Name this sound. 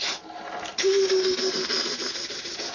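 gunfire noise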